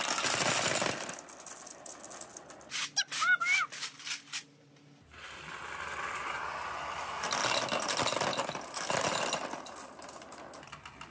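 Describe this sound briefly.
Glass marbles rolling down a clear plastic tube and clattering onto a pegboard chute into a pile of other marbles. The dense rattling clicks swell and fade several times.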